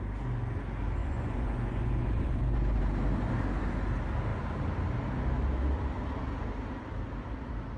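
A motor vehicle passing on the street: a low engine and tyre rumble that swells to its loudest about three seconds in, then slowly fades away.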